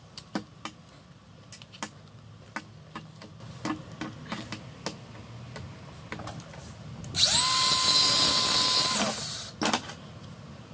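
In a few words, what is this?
angle grinder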